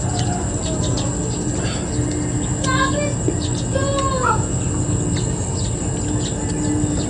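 Rural outdoor ambience: a steady high insect drone with a few short bird calls about three to four and a half seconds in, over faint ticks of a knife paring green mango.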